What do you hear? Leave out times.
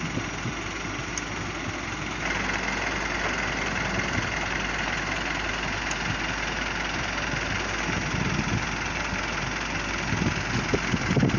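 Heavy diesel engine idling steadily.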